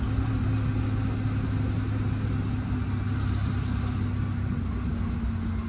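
1948 Dodge Power Wagon's flathead straight-six engine pulling steadily while the truck drives, heard from inside the cab together with road and cab rattle noise.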